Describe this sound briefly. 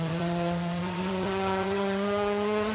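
Supercharged Lotus engine, fitted with a TVS supercharger, making a full-throttle pull on a hub dyno.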